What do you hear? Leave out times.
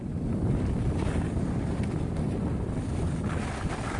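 Wind buffeting the microphone of a camera moving fast down a ski slope, a steady heavy rumble.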